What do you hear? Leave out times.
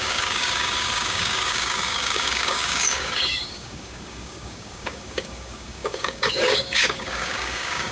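Itazura cat coin bank's small geared electric motor whirring in stretches as the toy cat lifts the box lid and draws back. It runs briefly early on.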